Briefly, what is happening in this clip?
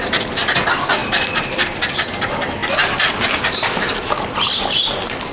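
Two small wire-haired terriers making excited sounds up close, with many small clicks and several short high-pitched bursts.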